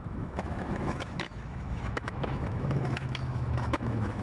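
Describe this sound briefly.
Skateboard wheels rolling over concrete and asphalt, with repeated sharp clacks of boards popping and landing.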